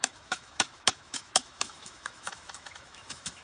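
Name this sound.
machete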